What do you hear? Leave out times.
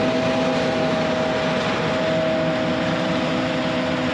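John Deere combine running while harvesting soybeans.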